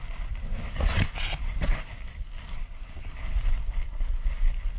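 Wind buffeting a GoPro strapped to a dog's back, with a low rumble throughout. Sharp knocks and scuffs come from the camera harness as the dog moves among rocks, the loudest about a second in and another just before two seconds.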